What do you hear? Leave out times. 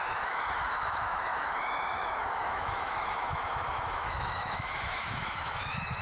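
Micro racing quadcopter's 1306 brushless motors whining in flight, the pitch rising and falling with the throttle, over a steady hiss and rumbles of wind on the microphone.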